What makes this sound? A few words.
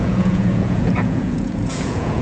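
car engine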